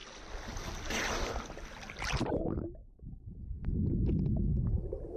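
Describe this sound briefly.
Sea water at a camera held at the surface.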